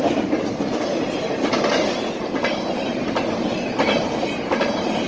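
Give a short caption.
Canadian National double-stack intermodal freight train rolling past, its steel wheels clattering over the rail joints in a steady, continuous clickety-clack, with the rumble and rattle of the loaded well cars.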